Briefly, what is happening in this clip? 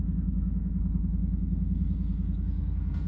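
Roush-supercharged 5.0-litre V8 of a Ford F-150 idling with an even, rapid exhaust pulse.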